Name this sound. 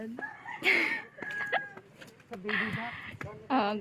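rooster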